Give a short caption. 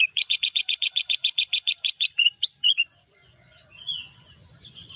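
Ruby-throated bulbul singing in four loud bursts of rapid chattering notes, one of them short, over a steady high drone of insects.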